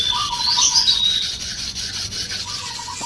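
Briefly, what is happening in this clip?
Hand-held whetstone rubbed rapidly back and forth along the steel blade of an egrek, an oil palm harvesting sickle.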